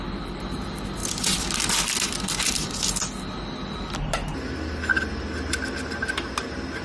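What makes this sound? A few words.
paper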